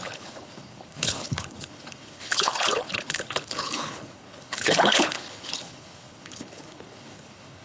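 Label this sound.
fish splashing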